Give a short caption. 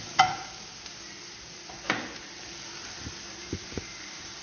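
Chopped onion, green chilli, tomato and capsicum sizzling in butter in a nonstick frying pan as they are stirred with a spatula: a steady frying hiss.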